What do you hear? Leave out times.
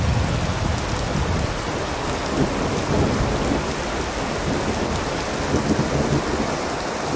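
Heavy rain pouring onto a tarmac road in a thunderstorm.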